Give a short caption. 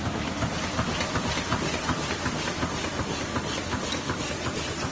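Mitsubishi Diamond 3000 four-unit sheetfed offset press running, a loud, steady mechanical clatter with a rapid, even ticking rhythm.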